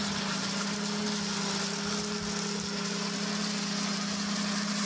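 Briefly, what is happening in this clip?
Commercial double blender running steadily with both jugs blending falsa berries into juice: a constant motor hum under a loud whirring hiss.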